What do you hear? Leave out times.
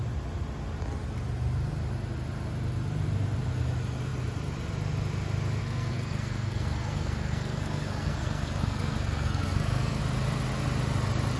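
2020 Honda Civic Si's turbocharged 1.5-litre four-cylinder idling steadily through an aftermarket cat-back exhaust, with a deep, even exhaust rumble.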